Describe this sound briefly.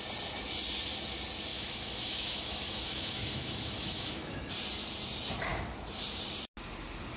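Meitetsu electric train running on the rails: a steady rumble with the wheels clacking over rail joints, roughly in pairs.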